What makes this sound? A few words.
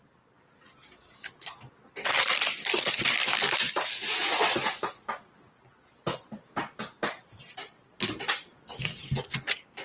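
card pack wrapper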